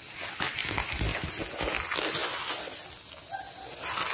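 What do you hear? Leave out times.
Steady high-pitched drone of insects chirring, with a tortoise cropping and chewing grass and chayote over it.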